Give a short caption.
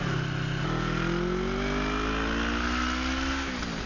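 Yamaha MT-25/MT-03 parallel-twin engine through an open "hole" exhaust, heard on board while riding.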